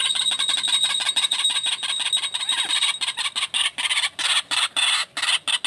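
A white-breasted waterhen caught in a snare flapping its wings and thrashing on wet ground in quick, irregular beats. The beats come in more broken bursts from about three seconds in. Under them runs a steady high-pitched ringing tone.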